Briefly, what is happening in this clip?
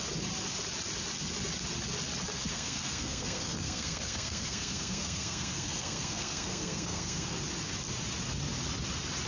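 Rain falling steadily in a storm, with a low rumble that swells and fades throughout.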